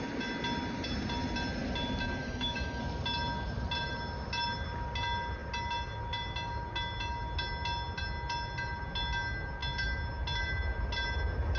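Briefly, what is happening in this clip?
LME KLD-4315 mechanical level-crossing bell ringing in steady, rapid, even strokes, warning that a train is due.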